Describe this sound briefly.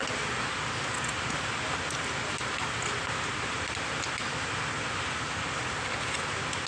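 Irregular sharp metallic clicks and taps of a steel screwdriver prying at an old metal freeze plug in an engine block's water-jacket hole, over a steady low hum. The plug is stuck and hard to work loose.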